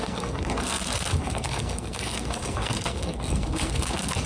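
Packaging crinkling and rustling as it is handled, with scattered small sharp clicks.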